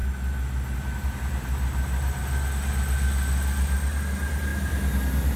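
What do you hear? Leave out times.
A South West Trains Class 159 diesel multiple unit pulls away and passes close by. Its diesel engines throb low and steady under a faint whine that rises slowly as it gathers speed.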